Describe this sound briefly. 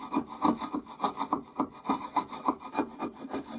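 Rapid back-and-forth scraping of rust inside a cast iron hand plane body.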